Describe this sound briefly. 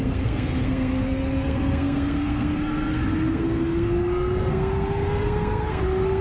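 Vehicle engine running hard, its pitch rising and falling with speed and dropping suddenly a few times as it shifts up a gear, over a heavy low rumble.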